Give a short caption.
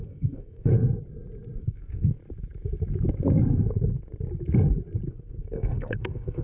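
Underwater water noise heard through an action camera's waterproof housing.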